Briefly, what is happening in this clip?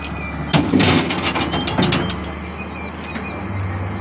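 Heavy diesel machinery running steadily.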